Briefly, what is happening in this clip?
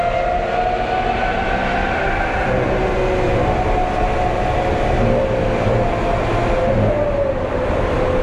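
Lamborghini Aventador SV Roadster's V12 engine with a Brilliant aftermarket exhaust, heard from the open cabin while it drives through a tunnel, the echo filling the sound.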